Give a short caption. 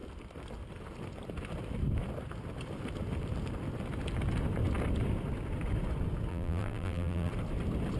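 Wind buffeting the microphone over the rumble of mountain bike tyres rolling down a loose gravel and dirt trail, with scattered knocks and rattles as the bike hits rocks.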